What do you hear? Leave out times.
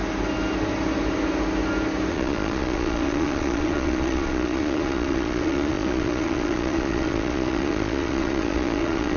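Heavy diesel logging equipment running steadily, its back-up alarm beeping in three runs of evenly spaced beeps.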